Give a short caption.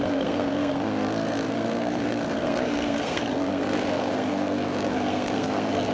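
Off-road motorcycle engine running under changing throttle, its pitch rising and falling.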